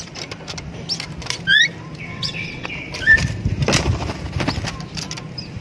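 Javan myna flapping its wings and hopping about a metal bird cage: scattered short taps and clicks of wings and feet, with a few short bird chirps and whistles, including a quick rising chirp nearly two seconds in.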